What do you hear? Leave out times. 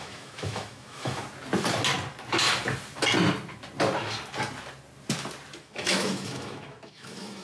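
Kitchen drawers being pulled open and pushed shut one after another, a series of wooden knocks and rattles.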